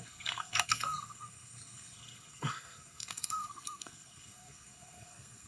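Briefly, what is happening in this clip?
Small splashes and drips in shallow water as hands and legs move through it, in a few short clusters.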